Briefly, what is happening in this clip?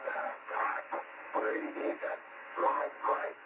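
A distant station's voice coming in over an amateur radio receiver's speaker on a 10 GHz link: narrow, thin-sounding speech with a little hiss, spoken in stretches with short pauses. The words are hard to make out, typical of a microwave signal scattered off rain.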